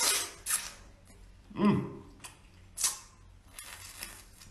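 Close-up mouth sounds of eating braised small squid: wet slurping and smacking in short bursts, the first as he bites in. A brief hum from the eater about two seconds in.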